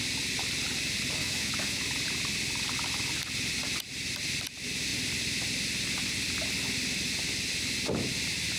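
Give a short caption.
Steady outdoor background noise with an even high hiss.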